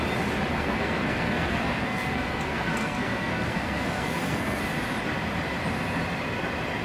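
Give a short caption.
Freight train of enclosed autorack cars rolling steadily past, the wheels running on the rails in an even, continuous rumble.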